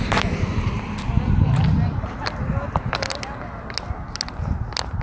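Wind buffeting an outdoor phone microphone, a steady low rumble, with scattered sharp clicks that come more often in the second half.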